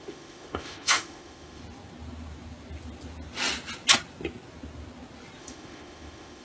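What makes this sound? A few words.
kissing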